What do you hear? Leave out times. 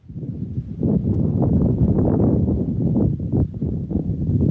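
Wind buffeting the microphone in gusts.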